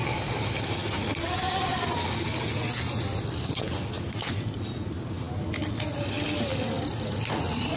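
Small plastic toy car pushed by hand across a rough concrete floor: faint rolling and scraping of its wheels, with a few sharp clicks.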